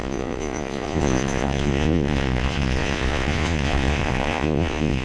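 Wind buffeting the microphone over the rumble and rattle of mountain bike tyres rolling on a rocky dirt trail, getting louder about half a second in.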